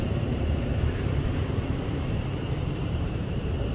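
Small wheeled shopping cart being pushed along, its wheels rolling across the floor in a steady low rumble.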